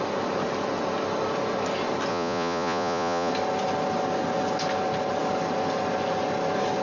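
Model railway locomotive running along the track: a steady electric-motor hum with scattered light ticks of the wheels over rail joints and points. A higher motor tone joins about two and a half seconds in, and there is one sharper click about four and a half seconds in.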